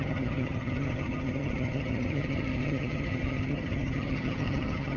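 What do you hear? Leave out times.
An engine idling with a steady, unchanging drone.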